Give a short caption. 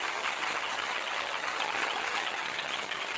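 Theatre audience applauding: many hands clapping in a steady, dense patter.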